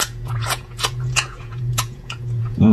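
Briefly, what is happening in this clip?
Close-miked eating of snow crab: chewing and lip smacking heard as a string of sharp, wet clicks.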